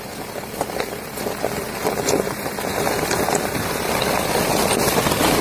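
An SUV rolling slowly over loose gravel toward and past the microphone, its tyres crunching and popping on the stones, growing steadily louder as it comes close.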